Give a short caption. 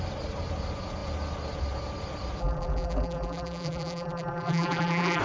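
Car engine running steadily.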